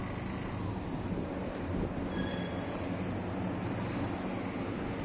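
Motorbike engine running at low riding speed, with wind and road rumble on the bike-mounted microphone. A few faint short squeals come about two seconds in.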